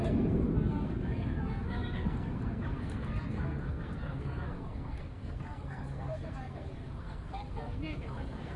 Fenglian St., Xinfeng Township - vendors peddling
vendors peddling, Traditional market, The plane flew through
Xinfeng Township, Hsinchu County, Taiwan, 17 August, 10:33